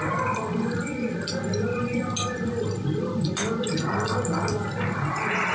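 Karmi saag leaf-roll pieces bubbling and sizzling in hot oil in a metal pan, with a plastic spoon stirring and knocking against the pan a couple of times.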